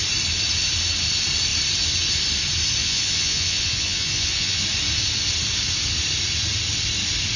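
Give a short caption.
Freight train of coal hopper cars rolling past on the rails: a steady, unbroken low rumble with a hiss of steel wheels on track.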